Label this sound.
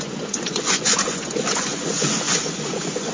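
wind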